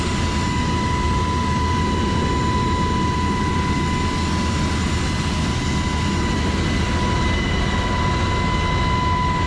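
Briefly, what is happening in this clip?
HH-60 Black Hawk helicopter heard from inside the open cabin while hovering: steady, loud rotor and turbine engine noise with a constant high whine.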